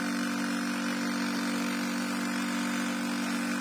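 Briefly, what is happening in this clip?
Electric vibrator motor on a cinder-block making machine running with a steady, loud hum, shaking the mould to compact the concrete mix.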